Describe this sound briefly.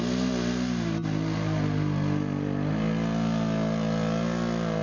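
ATV engine held at high revs as the four-wheeler's wheels spin and churn through deep mud.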